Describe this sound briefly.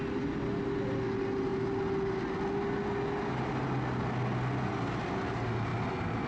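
Massey Ferguson tractor's diesel engine running steadily as it drives across soft dirt.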